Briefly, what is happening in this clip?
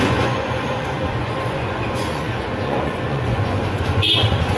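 Vinyl electrical tape being unrolled and wrapped around a wire joint, over a steady low rumbling hum.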